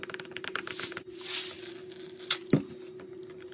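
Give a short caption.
A thick, sticky slime mixture that won't come together being stirred in a bowl with a stick.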